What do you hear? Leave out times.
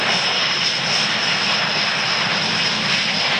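Panavia Tornado GR4's twin RB199 turbofans. First a loud jet pass overhead.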